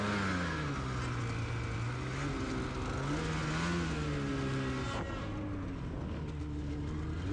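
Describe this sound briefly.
Polaris 850 two-stroke mountain snowmobile engine running hard through powder, its pitch rising and falling over and over as the throttle is worked.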